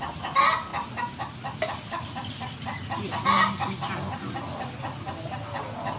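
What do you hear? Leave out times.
Chickens clucking repeatedly, with four louder calls spread through.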